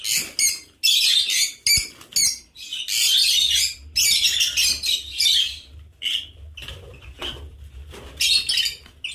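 African lovebirds chirping and screeching in rapid, shrill bursts, one call on top of another. There is a single short knock about one and a half seconds in.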